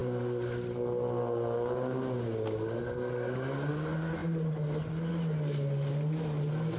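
Evinrude MFE 55 two-stroke jet-drive outboard running at planing speed. Its pitch dips about a third of the way in, then climbs and wavers as the throttle and load change.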